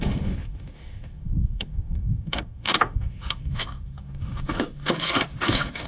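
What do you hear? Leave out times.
Metal hardware being handled while an angle-iron bracket is fitted with hex bolts and nuts: irregular clinks, knocks and rubbing.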